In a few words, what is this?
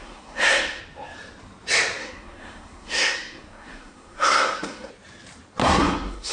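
breathing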